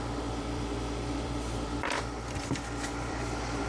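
Black plastic housing of a small mosquito trap knocked while being picked up and turned over in the hands: a sharp clack about two seconds in and a lighter knock just after, over a steady low hum.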